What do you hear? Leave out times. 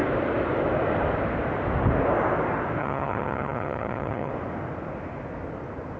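Twin turbofan engines of a Boeing 787 airliner during a low, steeply banked pass.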